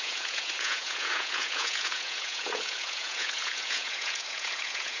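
Hot canola oil crackling and spitting in a pot on a camp burner as wet snow falls into it, with paper crinkling as a bag of breading is opened.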